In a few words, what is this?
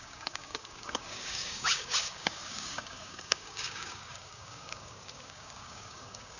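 fabric rustling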